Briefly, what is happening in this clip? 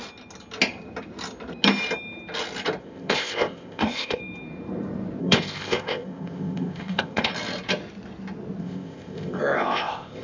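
Irregular metal clicks and clinks of hardware being worked by hand on a gooseneck hitch mounting bracket up against a pickup's frame rail, some clinks ringing briefly.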